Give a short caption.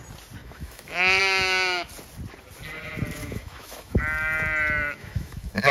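Zwartbles ewes bleating.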